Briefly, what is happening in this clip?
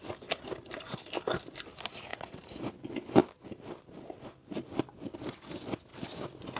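Close-miked crunching of powdery frost ice as it is bitten and chewed: a dense, even run of fine crackling crunches.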